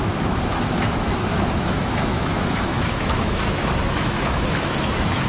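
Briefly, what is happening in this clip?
Water rushing and churning through the wooden flume and wheel pit beneath a water-powered sawmill: a loud, steady rush with faint, irregular clicks over it.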